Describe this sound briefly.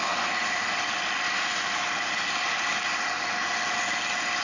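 Massey Ferguson 32 combine harvester working in winter barley.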